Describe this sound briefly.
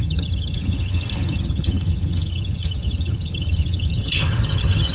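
Glass bong bubbling as smoke is drawn through its water and percolator.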